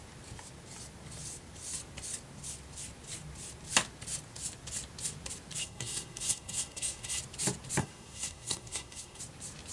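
Flat paintbrush scrubbing gesso onto a paper manila envelope: faint, quick brush strokes, about three a second, with two sharp clicks about four and eight seconds in.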